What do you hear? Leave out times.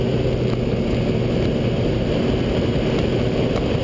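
Small open speedboat's engine running steadily at cruising speed, holding one even pitch, heard from on board with rushing wind and water noise around it.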